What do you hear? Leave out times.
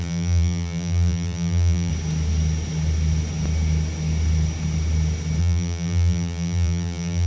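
Bombardier Dash 8 Q300's twin Pratt & Whitney Canada PW123 turboprops and propellers droning in the cockpit on final approach, a steady low hum with a regular pulsing beat and a faint steady high whine above it.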